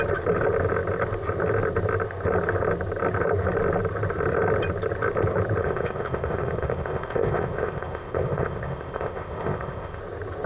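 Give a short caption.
Kuschall K-series manual wheelchair with a FreeWheel front wheel rolling along asphalt: a steady rolling rumble of tyres and frame, with uneven swells and a few sharp clicks.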